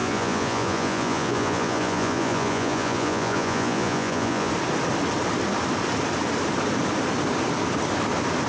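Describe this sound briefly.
Running water of a stream, a steady even rush.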